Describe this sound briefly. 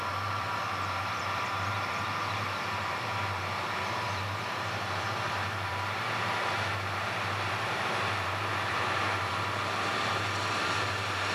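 Santa Fe diesel freight locomotives (two SD40-2s and an FP45) drawing closer and passing, their engines running with a steady low rumble, growing slightly louder.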